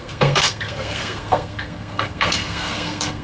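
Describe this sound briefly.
Handling noise on an amplifier's metal cover.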